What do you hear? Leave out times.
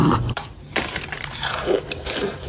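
Packed cornstarch chunks being bitten and crumbled in the hands.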